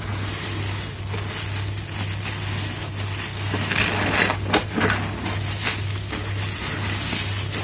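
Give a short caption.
Soapy mattress-foam sponges squeezed by rubber-gloved hands in thick suds: wet squelching and crackling of lather.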